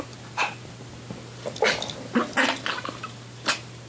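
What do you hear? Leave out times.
Persian kitten and teacup poodle play-fighting: a string of short, sharp animal noises.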